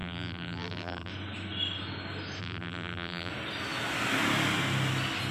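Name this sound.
vehicle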